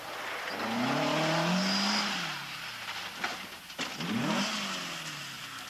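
Rally car engine revving hard, its pitch climbing and then falling away. About three and a half and four seconds in come two sharp crash impacts as the car leaves the road and rolls over, followed by a brief rising and falling rev of the engine.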